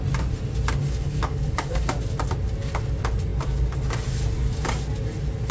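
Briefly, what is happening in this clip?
A cleaver chopping stacked slices of sausage on a stainless steel counter.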